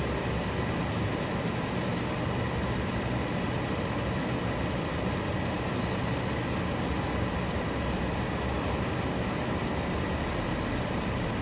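Steady road and engine noise of a car driving, heard from inside the cabin: an even low rumble with no sudden changes.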